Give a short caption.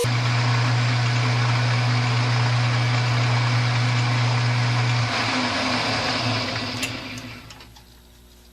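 Metal lathe starting up and running with a steady motor hum while the tool takes a roughing cut on a leadscrew bar.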